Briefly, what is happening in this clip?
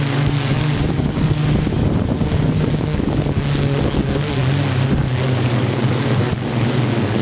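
Tarot 690S hexacopter's six electric motors and propellers humming steadily, heard close from the camera mounted on the craft, with wind buffeting the microphone. The hum shifts a little in pitch as the craft manoeuvres.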